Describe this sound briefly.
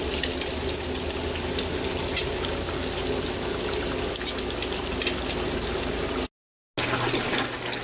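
Brastemp Ative! BWP11 top-loading washing machine filling its tub: water pours in over the clothes in a steady rush.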